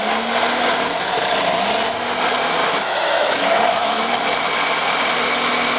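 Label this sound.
electric drill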